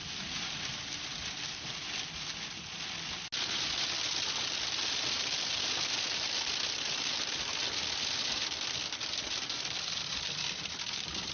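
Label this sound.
hail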